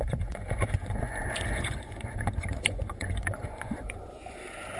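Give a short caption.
Water movement as heard by a camera held underwater: a steady low muffled rumble and sloshing, broken by many sharp clicks and knocks.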